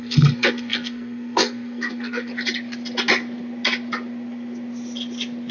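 Kittens scrambling about on a cardboard play castle and blankets: scattered short scratches and light knocks, the loudest a soft thump about half a second in, over a steady low hum.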